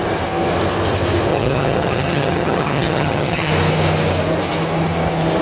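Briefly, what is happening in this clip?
Inside a moving city transit bus: a steady engine and drivetrain hum with road and tyre noise.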